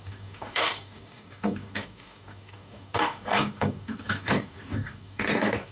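Scattered plastic clicks and knocks as a hand blender's motor unit is fitted onto its chopper bowl and lid, one sharp click about half a second in and small clusters of knocks later; the motor is not yet running.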